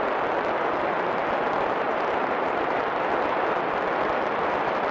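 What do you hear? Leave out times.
Steady loud rush of air over a small fixed-wing UAV's onboard camera in flight.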